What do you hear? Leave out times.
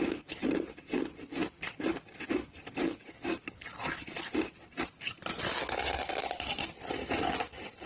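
A person biting and chewing granular, crushed ice moulded into a flower shape, held right at the mouth.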